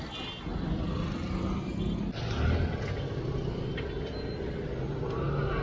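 A motor vehicle engine running steadily, mixed with road traffic noise. Its pitch shifts slightly a little past two seconds.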